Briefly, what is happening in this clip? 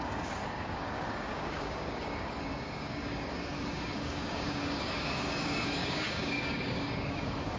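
Bombardier Flexity 2 tram running in on street track and passing close by, with a steady electric hum and a higher whine that is strongest as it goes past, over constant traffic noise.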